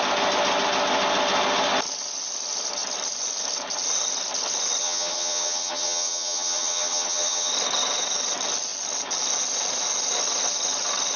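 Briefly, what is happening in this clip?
Disc sander running with the sawn-off end of a steel MT2 taper arbor held against it, giving a harsh, steady grinding hiss through most of the clip.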